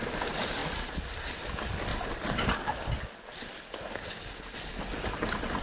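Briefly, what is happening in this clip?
Mountain bike riding down a leaf-covered dirt trail: tyres rolling over dry leaves and dirt and the bike rattling over bumps, with wind rushing over the camera microphone.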